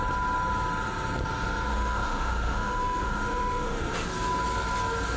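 Steady running noise of an M7 electric railcar heard from inside its small restroom: a low rumble under a constant high whine, with a short knock about one and a half seconds in.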